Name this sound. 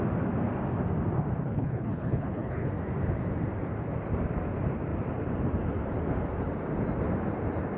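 jet engine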